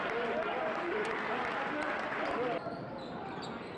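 Basketball game in a gym: shouting voices from the crowd and players over the hall's din, with sharp clicks of the ball bouncing. The sound drops suddenly to a quieter court about three-quarters of the way through.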